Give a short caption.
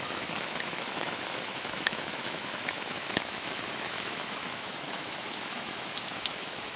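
A garden-hose sprinkler sprays water down onto a silicone-coated nylon (silnylon) tarp, making a steady hiss of falling water with scattered sharper drop hits.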